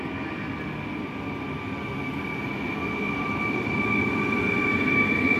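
Stadler FLIRT (ER160) electric multiple unit moving past close by: a steady high whine with a weaker lower tone beneath it, over a low rumble, growing louder as the cab end draws near.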